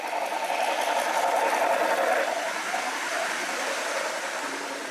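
Garden-scale model train running past close by: a steady whirr of its motor and wheels on the track that grows louder to a peak about one and a half seconds in, then eases off as the coaches roll by.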